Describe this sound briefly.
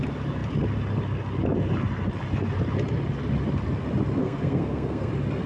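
A Honda Scoopy scooter's single-cylinder engine runs at a steady drone as it is ridden along, with wind buffeting the phone's microphone.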